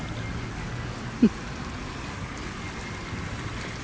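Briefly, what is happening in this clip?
A fountain splashing steadily over a low hum.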